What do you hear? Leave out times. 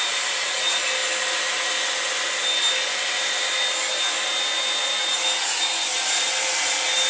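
Revlon One-Step hair dryer and volumizer brush running steadily as it is worked through hair: a rush of blown air with a steady motor whine.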